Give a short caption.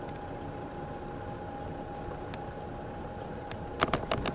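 The Detroit Diesel Series 60 diesel of an MCI D4000 coach idles steadily, with a steady whine over the drone.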